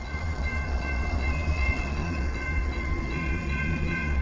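BNSF intermodal freight train approaching a pedestrian crossing, its horn sounding in the distance over a low rumble, while the crossing's warning bells ring with a steady high tone.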